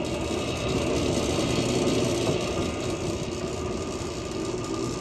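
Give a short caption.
Worthington welding positioner running: its electric motor and gear drive make a steady mechanical hum as the table turns at its single fixed speed.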